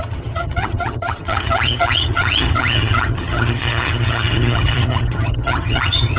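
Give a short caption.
Rapid, squeaky rising chirps of yarn rubbing and pulling on a plastic crochet hook as stitches are worked, over a steady low hum.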